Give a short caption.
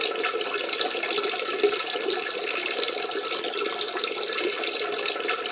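Water running steadily from a bathroom tap.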